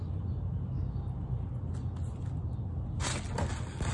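Low steady background hum, then about three seconds in a brief rustle of a woven grass tunnel and tissue paper being handled, with a sharp tick as the tunnel is set down.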